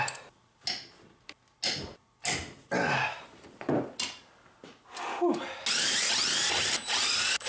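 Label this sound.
cordless drill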